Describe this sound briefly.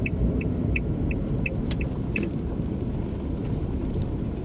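Car cabin sound: the engine rising in pitch as the car pulls away, over steady road noise.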